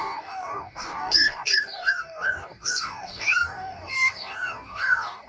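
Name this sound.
puppy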